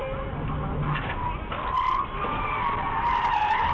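Car tyres squealing in a skid as the car slides off the road: a wavering high squeal starts about two seconds in and grows louder, over the running road noise.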